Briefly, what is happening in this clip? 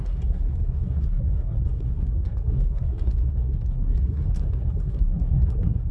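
Inside the cab of a 2021 Toyota Hilux on a dirt road: steady low road-and-tyre rumble with scattered light knocks and clicks from under the dashboard. The knocking is the recurring steering-column noise, felt as small knocks in the steering wheel, which the mechanic calls a chronic defect of the 2021 Hilux.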